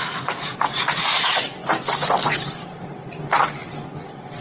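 A picture book's paper page being turned and pressed flat by hand: rustling and rubbing of paper with a few short scrapes, mostly in the first two and a half seconds and once more at about three and a half seconds.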